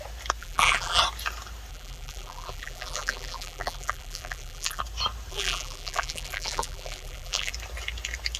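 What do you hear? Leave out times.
Miniature Pinscher biting and chewing a homemade baked dog treat: small, irregular crunches and wet chewing clicks.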